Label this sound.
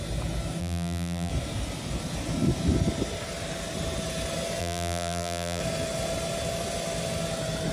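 car engine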